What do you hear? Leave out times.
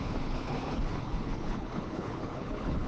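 Motorcycle on the move: a steady rumble of engine and wind noise.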